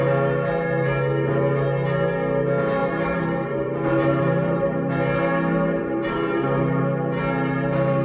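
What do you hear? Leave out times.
Simulated full peal of four church bells tuned to A-flat, B-flat, D-flat and F, built from composed bell tones to recreate the cast steel bells cast by Schilling & Lattermann in 1922. The bells ring together in a continuous run of overlapping strikes, with a steady hum beneath.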